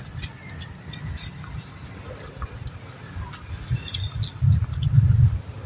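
A macaque biting and chewing a green fruit: scattered small clicks and crunches. A louder low rumble comes about five seconds in.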